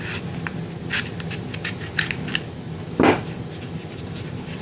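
Small scissors snipping the leathery shell of a ball python egg, a string of light clicks, then one louder knock about three seconds in.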